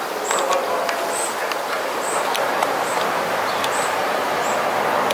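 Paper wasp scraping fibre from a weathered wooden post with its mandibles, heard as faint, irregular crackling clicks: the wasp gathering wood pulp for its nest. A short high chirp repeats about once a second behind it over a steady outdoor hiss.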